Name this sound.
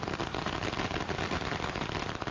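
firecrackers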